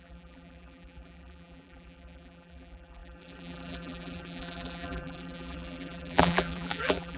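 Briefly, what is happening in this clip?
Things being crushed under a slowly rolling car tyre.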